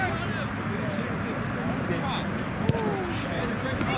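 Overlapping voices of players and spectators calling out across an open field over a steady outdoor background. A single sharp thump comes near the end.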